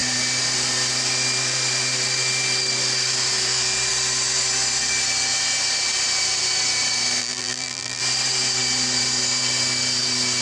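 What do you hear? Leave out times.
Nano Lama micro RC helicopter in flight: its small electric motors and rotors give a steady high-pitched whine, with slight swells in pitch as it manoeuvres.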